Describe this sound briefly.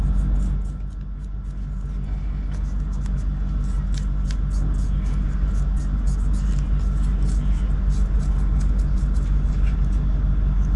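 A steady low hum with scattered small clicks and taps of tools on the parts of an opened MacBook Pro during speaker replacement.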